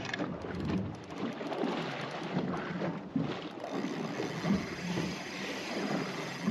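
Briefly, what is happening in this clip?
Water splashing as a hooked dolphin fish (mahi-mahi) thrashes at the surface beside the boat, with wind buffeting the microphone.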